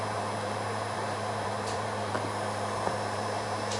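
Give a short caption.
Heat gun running on a low setting: a steady hum with an even airy hiss.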